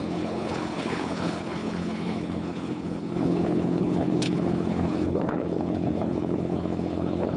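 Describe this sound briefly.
Nordhavn 40 motorboat's diesel engine running steadily under way, a steady low hum.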